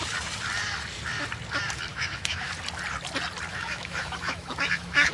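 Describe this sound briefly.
Ducks quacking repeatedly in irregular bursts.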